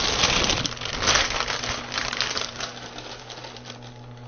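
Plastic bag of kale crinkling as it is shaken and emptied into a pot, with leaves rustling; loudest in the first second or two, then dying down to lighter rustles.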